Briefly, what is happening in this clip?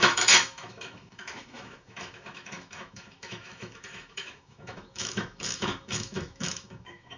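Steel linkage parts, a bolt and washers clicking and clinking as a lever arm is fitted to the pivot bracket of a steel mower deck.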